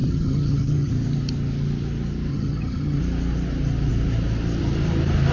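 A motor engine running with a steady low hum, getting a little louder near the end.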